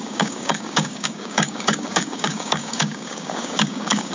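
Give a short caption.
Steel ice chisel chipping a hole through lake ice.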